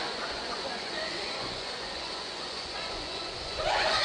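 Audience murmur and faint voices in a lull between rounds of applause, with the applause swelling up again right at the end.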